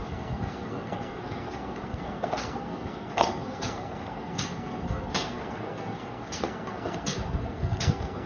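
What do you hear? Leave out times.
Paper gift box being handled: irregular crinkles, taps and clicks of card as its flaps are opened and turned, over a steady background hiss.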